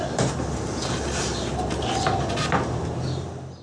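A few light wooden knocks, three sharp taps in all, as mitered cedar trim boards are laid into place and butted together at the corners, over a steady low background. The sound fades out near the end.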